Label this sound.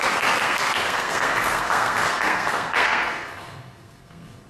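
audience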